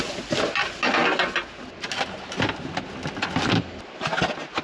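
Dishes and camping gear being handled and packed away: irregular clatter, light knocks and rustling, quieter in the last second.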